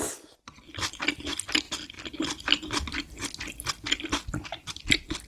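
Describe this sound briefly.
Close-miked mouth sounds of eating spicy instant noodles: wet chewing with dense sticky clicks, broken several times by short, louder slurps as noodles are drawn into the mouth.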